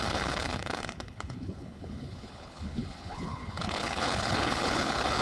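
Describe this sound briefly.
Fireworks going off in a dense, continuous barrage of crackling pops.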